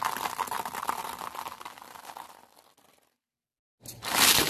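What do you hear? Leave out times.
A car tyre rolling over and crushing things in a series of short clips: an LED corn bulb cracking with a sharp snap and crackling.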